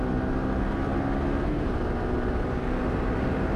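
Yamaha R15 V3's single-cylinder engine running at a steady cruising speed while the bike is ridden, heard through a microphone inside the rider's helmet. The engine pitch stays nearly level, over a steady low rumble.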